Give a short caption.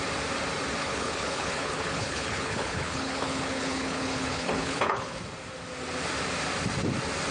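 Komatsu PC240LC-10 excavator's six-cylinder turbo diesel engine running steadily with a constant hum, with wind buffeting the microphone.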